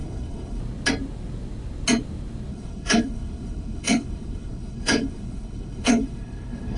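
London Clock Co. quartz mantel clock ticking, one sharp tick a second, seven ticks in all, over a faint low hum.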